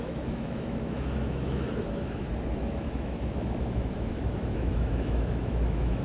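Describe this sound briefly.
Wind buffeting the microphone outdoors: a loud, steady low rumble with a faint hum underneath.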